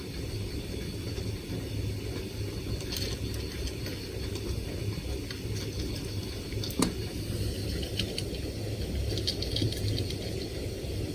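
A cat crunching dry kibble: faint, irregular crunches and clicks, one sharper click about seven seconds in, over a steady low rumble.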